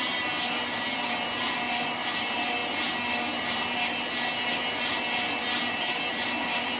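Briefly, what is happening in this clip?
Shop vacuum running steadily with a whining motor over the rush of air.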